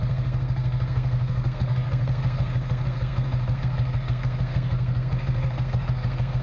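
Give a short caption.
Yamaha Sniper 155R's single-cylinder engine running through an UMA back-pressure aftermarket muffler.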